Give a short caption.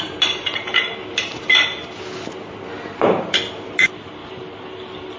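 Spoon scraping and clinking against plates and a bowl as chopped fruit is scooped into the bowl and stirred.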